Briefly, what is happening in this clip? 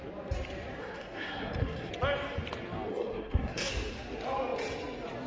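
Echoing sports-hall ambience.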